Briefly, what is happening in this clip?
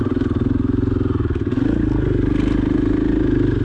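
KTM 500 EXC single-cylinder four-stroke dirt bike engine pulling along a trail.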